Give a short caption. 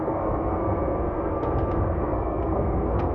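Layered dark ambience soundscape.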